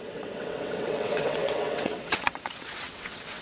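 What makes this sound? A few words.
rustling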